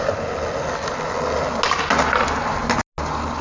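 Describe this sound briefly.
Skateboard on concrete.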